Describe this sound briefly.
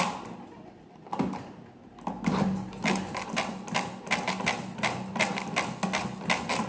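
Rapid pinwheel calculator's hand crank being turned through repeated cycles.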